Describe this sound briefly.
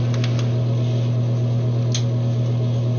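Plastic clicks and rattles as a small white handheld fan is fitted onto its mini plastic tripod.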